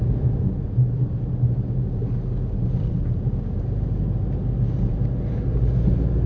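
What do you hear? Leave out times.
Car cabin noise while driving slowly.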